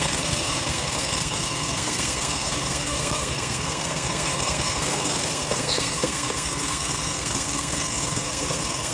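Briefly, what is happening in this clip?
Homemade bandsaw sawmill running steadily, its blade sawing lengthwise through a large log with a continuous machine drone.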